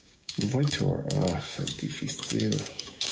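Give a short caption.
Light plastic clicks and snaps of a small Transformers action figure being handled and moved through its transformation.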